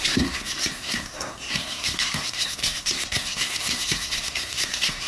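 Plastic spoon stirring and scraping sticky glue slime around a ceramic bowl as activator is mixed in: a quick, irregular run of scrapes and clicks.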